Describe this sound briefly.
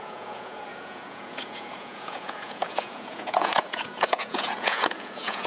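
Steady background hum.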